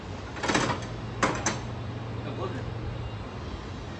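The deck-lift handle and gearing of a Wright Stander ZK stand-on mower clunking as the 72-inch deck and engine are lowered. There is a rattling clunk about a second in, then two sharp clicks close together.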